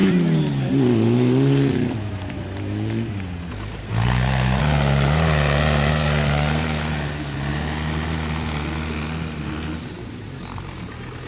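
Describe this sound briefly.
Small tractor engines revving hard while labouring through deep mud, the engine note swinging up and down again and again.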